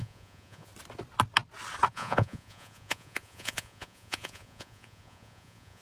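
Handling sounds as a thin crepe is peeled off an electric crepe maker's hot plate and laid on a plate: a scatter of light clicks and taps, with a short rustle about one and a half seconds in.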